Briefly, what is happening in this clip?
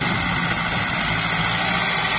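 A farm tractor's diesel engine running steadily as the tractor pulls a disc plough through mud.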